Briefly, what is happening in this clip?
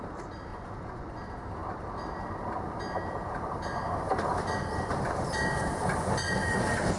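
Amtrak Cascades passenger train with Talgo cars approaching and rolling past along the station platform as it slows to stop.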